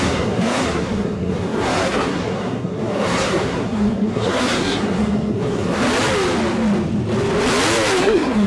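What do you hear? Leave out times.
Classic MV Agusta racing motorcycle's multi-cylinder four-stroke engine running at a steady idle.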